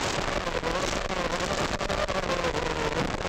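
Realacc X210 FPV racing quadcopter's motors and propellers whining, the pitch rising and falling as the throttle changes, with frequent crackles on the audio.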